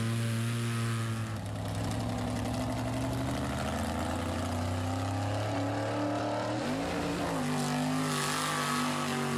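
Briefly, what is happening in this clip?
Engines running hard and revving in a mud bog.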